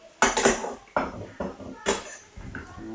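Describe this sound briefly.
Handle rods of an artificial-grass vacuum-brush knocking and clinking against the machine's frame as they are slotted into place, in a handful of sharp knocks.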